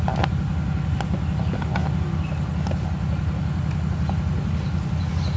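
Steady low motor hum, like an engine running, with a few faint ticks over it.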